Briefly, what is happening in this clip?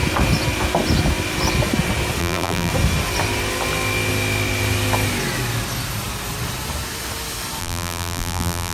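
A wooden fishing caique's launching cradle working down the slipway rails, with a low rumble and scattered knocks.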